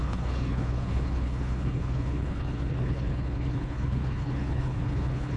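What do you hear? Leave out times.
International ProStar semi-truck's diesel engine running steadily on the road, heard from inside the cab with tyre and road noise.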